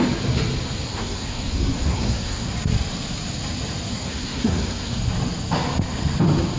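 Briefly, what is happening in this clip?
Injection moulding machine and its overhead take-out robot arm at work: a steady hiss broken by several sharp knocks and clunks.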